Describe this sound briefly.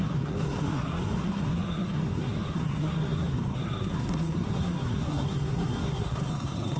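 Steady low rumble of engines and street traffic.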